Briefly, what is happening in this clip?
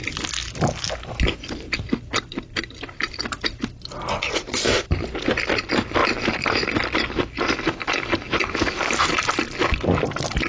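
Close-miked wooden spoon stirring and scraping rice around inside a king crab's shell, the shell crackling, with chewing and mouth sounds in between.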